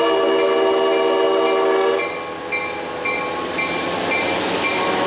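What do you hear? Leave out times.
Locomotive horn sounding the grade-crossing signal: two long blasts, one short and a final long one. The locomotive bell rings steadily through it, over the rumble and clatter of the moving train.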